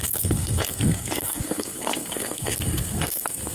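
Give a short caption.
Close-miked biting and chewing of a Korean fried chicken drumstick, with many sharp, crisp crunches.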